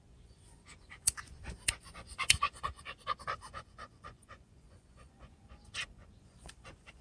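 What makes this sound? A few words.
dog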